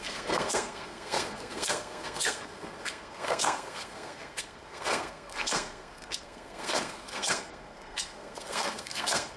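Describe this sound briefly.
Karate gi snapping and rustling with each fast strike and block of a kata.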